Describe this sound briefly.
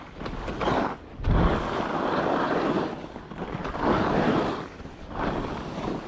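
Head alpine skis carving turns on a groomed piste.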